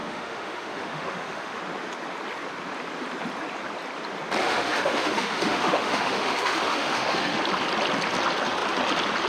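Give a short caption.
A stream of running water, a steady rush with no pauses.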